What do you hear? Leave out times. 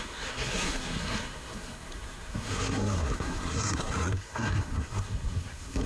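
Kayak paddling: paddle strokes in the water alongside the hull.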